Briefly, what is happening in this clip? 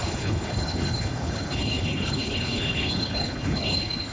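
Street traffic: motorbike and auto-rickshaw engines running and passing, a steady rumble.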